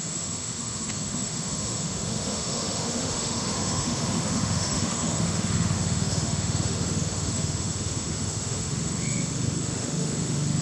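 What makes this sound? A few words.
engine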